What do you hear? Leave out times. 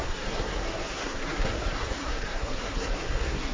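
Seashore ambience.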